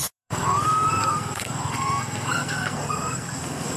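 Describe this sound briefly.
Short, high, rising chirp-like animal calls repeated at irregular intervals, over a thin steady high-pitched whine.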